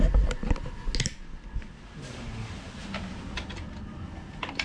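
Camera being picked up and handled: a burst of bumps and rubbing in the first second or so, then a few scattered light clicks.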